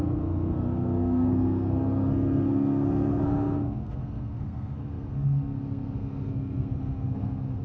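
Dodge Challenger Scat Pack's 6.4-litre HEMI V8 pulling under acceleration, heard from inside the cabin, its pitch climbing slightly. About four seconds in it eases off to a steadier, quieter cruising drone.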